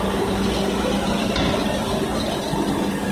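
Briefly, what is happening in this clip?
Cross-flow shredder running: a steady machine hum over continuous mechanical noise.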